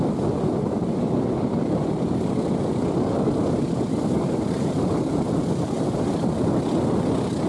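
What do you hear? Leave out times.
Steady rushing wind and road rumble from a moving vehicle: an even noise with no distinct engine note, horn or other event standing out.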